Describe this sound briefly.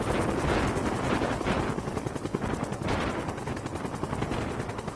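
Bell UH-1 Huey helicopter flying low and hovering, its two-bladed main rotor beating in a fast, steady chop.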